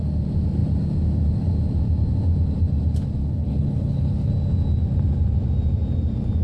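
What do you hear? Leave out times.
Dodge Ram's 24-valve Cummins turbo-diesel running under way, heard inside the cab, with the 47RE automatic freshly rebuilt.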